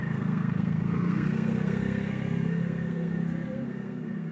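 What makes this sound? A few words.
engine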